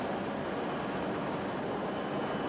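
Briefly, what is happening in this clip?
E7-series shinkansen train pulling out and running past, a loud, steady rumble of wheels and running gear with thin high whines that come and go.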